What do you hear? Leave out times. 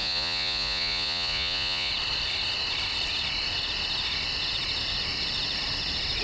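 Night insect chorus, crickets among them, a steady high pulsing trill.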